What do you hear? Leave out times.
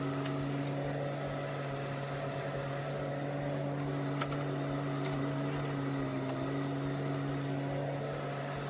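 Bobcat E10 mini excavator's diesel engine running steadily while digging, its pitch dipping briefly now and then as the hydraulics take load.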